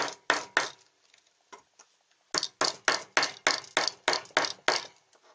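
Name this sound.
chisel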